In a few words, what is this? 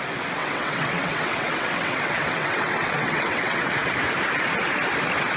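waterfall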